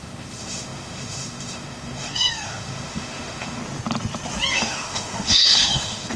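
Kitten mewing in short, high, falling cries: one about two seconds in, several close together a little before the end, then a loud, harsh shriek near the end.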